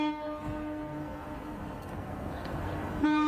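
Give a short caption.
Passenger ferry Hahajima Maru's horn sounding two long, steady blasts of one held tone.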